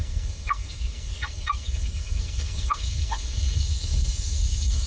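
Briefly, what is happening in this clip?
Young chick cheeping in short scattered calls as it is held and handled.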